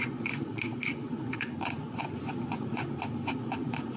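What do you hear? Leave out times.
Chalk being bitten and chewed.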